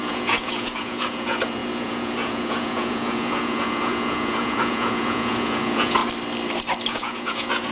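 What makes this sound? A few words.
dog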